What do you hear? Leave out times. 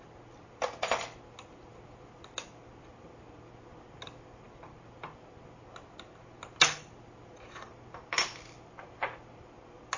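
Small metal parts clicking and clinking as a metal drilling fixture is handled and taken apart on a wooden bench: scattered light ticks.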